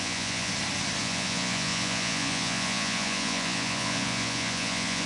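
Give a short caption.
A low, steady engine drone, like a motor vehicle running nearby, its pitch shifting slightly now and then.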